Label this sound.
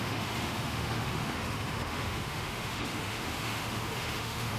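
diesel engine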